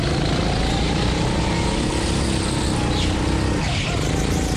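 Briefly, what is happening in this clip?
Go-kart engine running hard at race pace, its pitch rising and falling.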